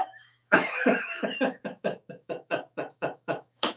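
A woman laughing hard: a rapid string of short 'ha' pulses, about six a second, that gradually fade, ending with a sharp gasping in-breath near the end.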